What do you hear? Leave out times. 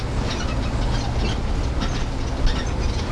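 A city transit bus under way, heard from inside.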